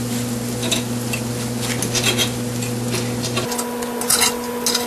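Metal forks clicking and scraping on a hot cast iron pan as squash slices are flipped over one by one, the clicks coming in irregular bunches and thickening near the end. A steady low hum runs underneath, its lowest part dropping out a little past halfway.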